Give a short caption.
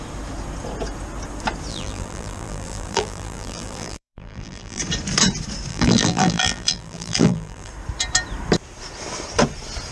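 Hand tools and metal parts clinking, tapping and scraping during work on a car's engine mount and gearbox: a run of short, sharp metallic clicks and knocks.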